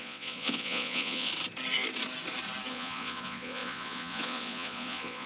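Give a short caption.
Electric long-shaft rotary tool with a disc spinning against a weathered wooden stump, grinding off the rotten outer surface. A steady motor whine comes with a hissing scrape, with brief dips as the disc lifts off the wood.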